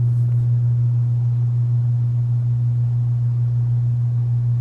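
A steady low hum: one unchanging low tone with nothing else heard over it.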